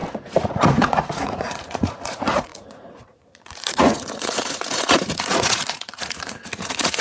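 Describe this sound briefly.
Light handling clicks of cards and cardboard.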